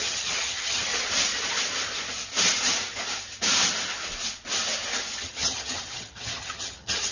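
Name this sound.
steamer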